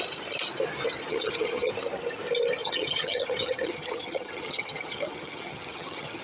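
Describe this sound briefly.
Water poured into a large clear jar over a gravel bed, splashing and gurgling as the jar fills.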